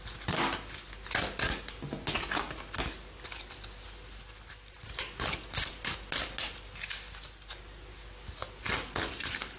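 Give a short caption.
A deck of oracle cards being shuffled by hand: quick papery card slaps and slides in several spurts, with short pauses between them.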